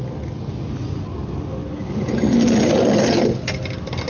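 Small toy car rolling fast down a plastic playground slide, its wheels making a rattling whirr that grows louder for about a second and a half and cuts off suddenly as it leaves the slide, followed by a short click.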